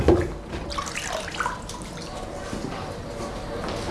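Water sloshing and splashing in a plastic tub as a gloved hand rinses a rusty steel part, washing off water-soluble rust-remover solution.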